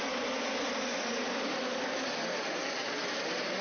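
A field of USAC midget race cars running hard together on a dirt oval at the start of the race: a loud, dense engine drone of many overlapping, fairly steady pitches.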